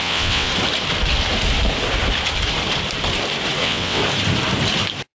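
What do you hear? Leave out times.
Heavy rain mixed with hail pelting courtyard paving stones in a thunderstorm: a loud, steady hiss.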